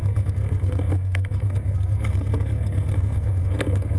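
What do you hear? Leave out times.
Steady, loud low rumble of wind and road vibration picked up by a seat-post-mounted GoPro Hero 2 on a moving bicycle.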